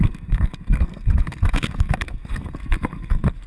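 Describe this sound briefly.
An American Staffordshire Terrier running steadily.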